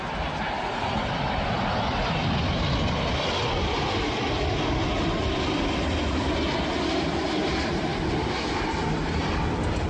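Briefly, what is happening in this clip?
Jet engines of a Boeing 787-9 airliner on final approach, a continuous rumble and whine.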